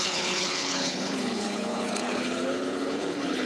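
Historic sports-prototype racing car engines running hard through a corner. The engine note wavers up and down with the throttle and falls near the end as the driver lifts off.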